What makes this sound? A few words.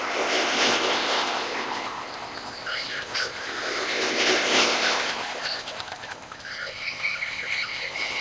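waves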